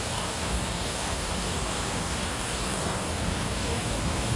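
Fountain water splashing in a steady, even rush.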